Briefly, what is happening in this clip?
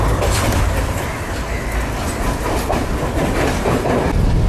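Sri Lankan Railways passenger train running at speed, heard from an open doorway: wheels clacking over the rail joints over a heavy low rumble.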